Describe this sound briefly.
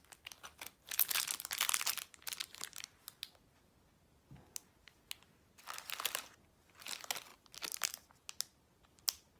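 Clear plastic wrappers of individually wrapped gummy candies crinkling as they are picked up and handled, in bursts with short pauses between.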